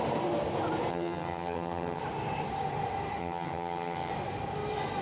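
Delhi Metro train running at speed, heard from inside the carriage: a steady rumble and rush of wheels on rail with a faint steady whine.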